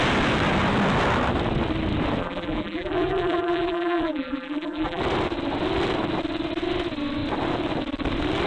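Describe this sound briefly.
Electric motor and propeller of an FPV fixed-wing model plane, heard loud through the onboard microphone over rushing air: a buzzing whine whose pitch wanders up and down as the throttle changes.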